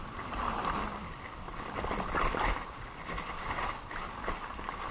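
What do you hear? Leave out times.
Haibike Sduro electric mountain bike descending a dirt and gravel trail: steady rolling noise from the tyres and rattling of the bike, with sharp knocks over bumps.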